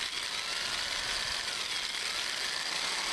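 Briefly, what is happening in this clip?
Electric drill motor running in bursts as the trigger is pressed and released.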